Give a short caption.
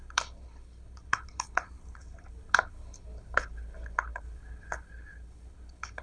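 Silicone pop-it fidget toy bubbles being pushed through by fingers, each giving a short sharp pop.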